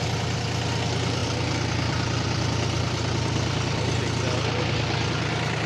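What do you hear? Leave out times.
John Deere tractor's diesel engine running steadily with a loud, even low hum while it pulls a seed drill across a field.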